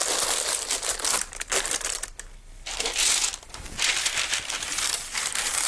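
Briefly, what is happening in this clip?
Brown kraft wrapping paper rustling and crinkling as it is handled.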